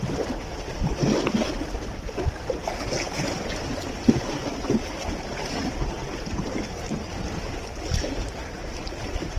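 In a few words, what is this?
waves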